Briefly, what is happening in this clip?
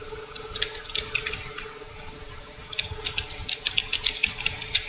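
Computer keyboard typing: three short runs of keystrokes with pauses between them, over a faint steady hum.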